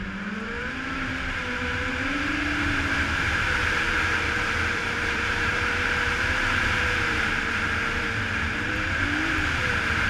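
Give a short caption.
Snowmobile engine idling low.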